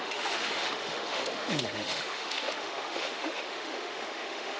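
Shallow river water rushing and splashing close to the microphone, with many small splashes through it, as a landed trout is held in the current for release. A short, low falling voice sound about two seconds in.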